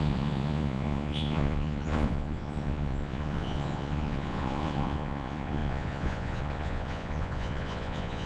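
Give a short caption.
Motor-vehicle engine and road noise from a car driving through town traffic, a steady low rumble that swells and eases.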